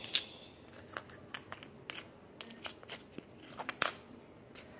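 Plastic Lego bricks clicking and tapping as they are handled and pressed together: a scatter of small separate clicks, the loudest about three and a half seconds in.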